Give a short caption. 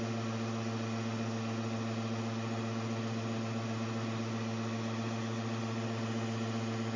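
Hematocrit centrifuge motor spinning the rotor at a steady speed during a test run, separating blood in capillary tubes. A constant hum that holds one pitch throughout, the motor speed set by a homemade thyristor–DIAC regulator.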